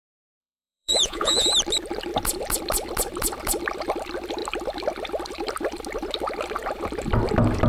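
Liquid bubbling and trickling, starting about a second in, with a run of quick pops about two and a half seconds in and a few heavy low thumps near the end.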